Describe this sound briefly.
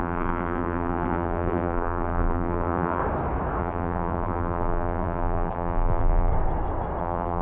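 Jet noise from a Boeing 737 MAX 8's CFM LEAP-1B turbofans as the airliner passes close on final approach.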